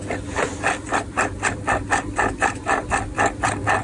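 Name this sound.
jigsaw gear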